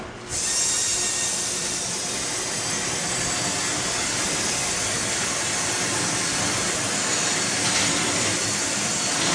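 Electric drill starting under half a second in and running steadily with a high whine, drilling out spot welds in the steel sheet metal of a pickup's wheel well, after a couple of short knocks at the start.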